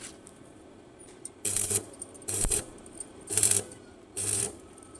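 Electric arc welder tack-welding a steel pipe: four short bursts of crackling hiss with a low buzz underneath, about a second apart, the second one the loudest with a sharp snap.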